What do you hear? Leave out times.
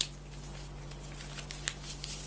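Paper being worked by hand for a paper toy.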